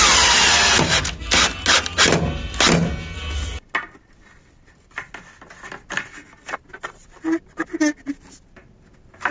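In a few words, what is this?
cordless drill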